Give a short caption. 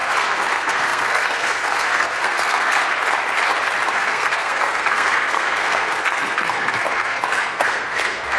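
A chamber full of legislators applauding.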